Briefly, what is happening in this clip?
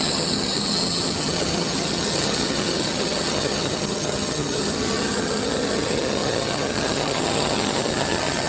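Triumph Daytona 675 inline-triple sportbike engine at speed on track, its note climbing through the revs and dropping back several times through the gears. A heavy rush of wind on the low-mounted camera runs under the engine sound.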